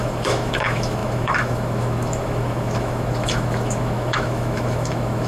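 Eating sounds at a table: a fork clicks sharply against a plastic takeout container a few times while pasta is twirled, with soft wet squishing and chewing between the clicks. A faint steady hum lies underneath.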